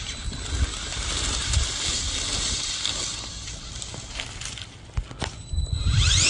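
Lego Technic 6x6 RC crawler driving through dry leaf litter: crunching and rustling from its wheels, with a few sharp knocks about four to five seconds in. Near the end comes a louder warbling squeal that quickly rises and falls over and over.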